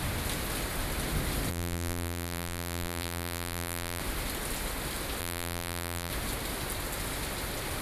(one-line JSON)
{"title": "Zhongzheng District, Taipei - Thunderstorm", "date": "2013-07-06 15:23:00", "description": "Traffic Noise, Thunderstorm, Sony PCM D50, Binaural recordings", "latitude": "25.05", "longitude": "121.53", "altitude": "24", "timezone": "Asia/Taipei"}